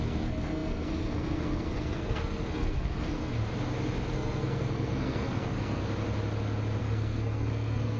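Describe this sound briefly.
Interior of a Nova Bus LFX city bus under way: the Cummins ISL9 diesel engine and Allison six-speed automatic transmission running with a steady low drone, over a constant haze of road and tyre noise.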